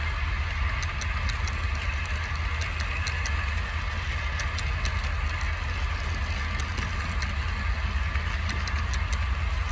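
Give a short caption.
Model train running on a layout: a steady low hum and whine with frequent light clicks.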